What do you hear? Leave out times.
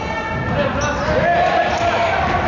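Basketball game sounds in an echoing gym: a ball bouncing on a hardwood court amid players' calls and shouts, with a couple of short high squeaks or whistles.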